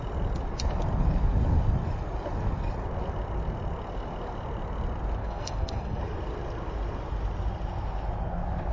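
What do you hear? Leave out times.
Wind buffeting the microphone of a bicycle camera on the move: a steady low rumble that rises and falls in gusts.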